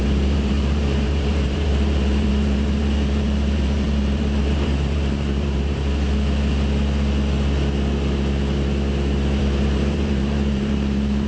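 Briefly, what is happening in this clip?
Light aircraft's engine and propeller droning steadily in cruise, heard from inside the cabin.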